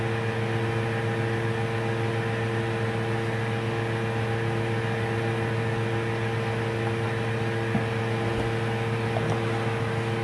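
Steady electrical hum with several fixed tones over a constant hiss, with a faint tick about seven and a half seconds in.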